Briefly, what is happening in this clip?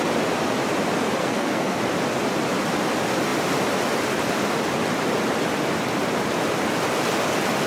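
Ocean surf washing in around a stranded dock on a sandy beach: a steady rush of small breaking waves.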